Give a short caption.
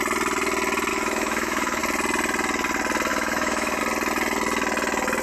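KisanKraft 9 hp single-cylinder diesel power weeder running steadily under load while its rotary tines till the soil.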